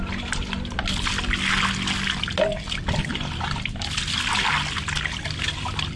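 Water poured from a tin can into a plastic basin and splashing as eels are rinsed by hand, with scattered small clicks and one sharp knock about two seconds in.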